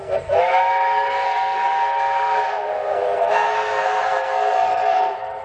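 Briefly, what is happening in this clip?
Steam locomotive whistle of Victorian Railways J class J549.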